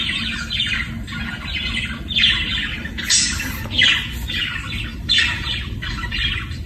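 Budgerigar chattering: a run of short chirps, about two a second.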